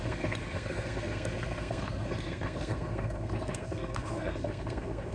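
Meat spaghetti sauce simmering in a pan, bubbling with a few small pops over a steady low hum.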